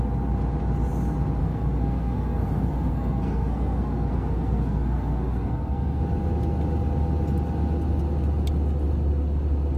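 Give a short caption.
Steady cabin drone of an Airbus A320 in flight, heard inside the cabin by a window: jet engine and airflow noise with a steady whine over a low hum.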